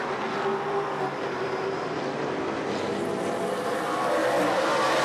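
A field of late model race cars running at speed around an oval track, several engines overlapping, growing louder near the end as cars come by.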